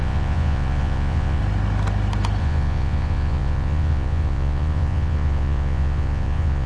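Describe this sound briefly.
A steady low hum that never changes in level.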